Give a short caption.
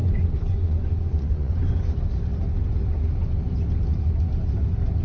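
Steady low rumble inside the cabin of an Airbus A330 rolling along a wet runway after landing.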